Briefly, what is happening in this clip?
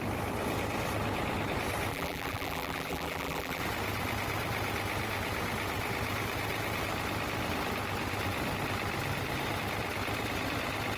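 Hino J08C inline-six turbodiesel idling steadily with a knock, which the mechanic traces to cylinders one and two of the overheated engine.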